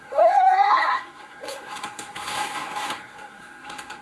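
A short voice sound near the start, then paper rustling and crinkling as a gift in a white paper bag is unwrapped.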